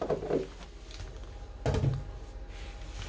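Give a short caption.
Abrasive pad rubbing on the rusty steel propeller-shaft coupling flange, a rough scrubbing noise.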